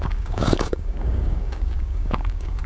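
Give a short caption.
Close-up mouth sounds of drinking from a glass mug.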